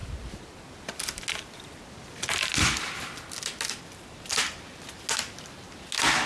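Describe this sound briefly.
A small tree trunk, wedged between two trees and levered by hand, cracking and snapping as it breaks into firewood lengths: a string of sharp cracks.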